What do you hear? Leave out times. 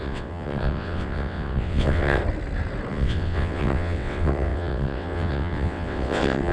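Mountain bike riding down a dirt singletrack: the tyres crunch over dirt and small stones, with frequent clicks and knocks as the bike rattles over bumps. Wind buffets the microphone with a gusty low rumble.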